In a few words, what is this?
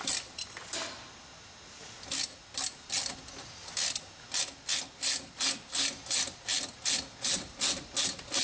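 ratchet wrench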